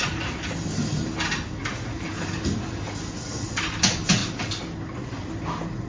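Room ambience in a dialysis ward: a steady low hum with scattered light clicks and knocks, the loudest a quick pair about three and a half seconds in.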